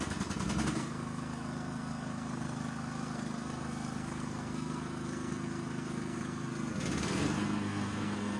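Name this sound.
lawn tractor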